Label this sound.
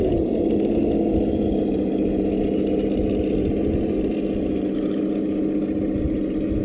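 RC crawler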